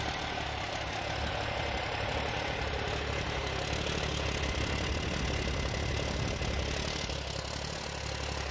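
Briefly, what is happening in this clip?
1989 Cummins L10 turbocharged inline-six diesel engine idling steadily on a test-run stand.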